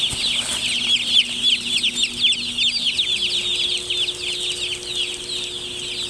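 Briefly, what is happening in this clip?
A large flock of young chicks peeping all at once: a dense, continuous chorus of short, high, falling cheeps.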